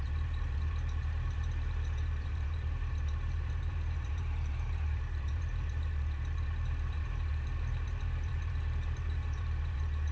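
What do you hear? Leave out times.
Steady low rumble of wind from a shop fan blowing across the microphone. Through it runs the steady whine of a Cadillac CTS-V's electric intercooler coolant pump, jumpered on at the fuse box to prime and circulate coolant through the intercooler system.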